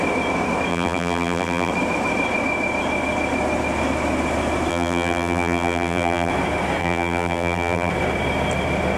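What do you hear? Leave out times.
Diesel locomotive running as it moves slowly away along the tracks: a steady low engine drone with a steady high-pitched whine over it, slowly fading.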